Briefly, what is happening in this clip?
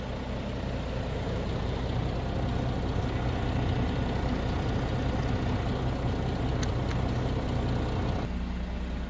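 MAN TGX 26.640's straight-six diesel idling.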